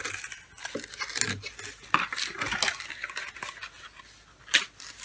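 A cologne bottle and its cap being handled: a string of light clicks, clinks and rustles, with one sharper click near the end.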